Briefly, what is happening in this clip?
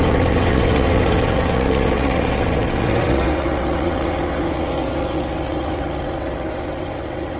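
John Deere 1025R subcompact tractor's three-cylinder diesel engine being started.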